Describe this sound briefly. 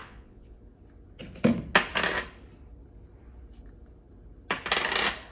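Ground spices poured and shaken out of small glass prep cups into a plastic mixing bowl of flour.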